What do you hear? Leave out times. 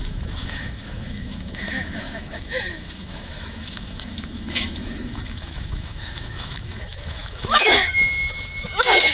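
Steel swords clashing.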